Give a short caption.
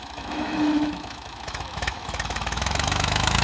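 Massey Ferguson 240 tractor's three-cylinder diesel engine running steadily while pushing soil with a front blade.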